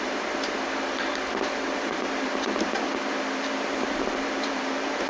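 Scattered sharp clicks of a computer mouse and keyboard over a steady background hiss.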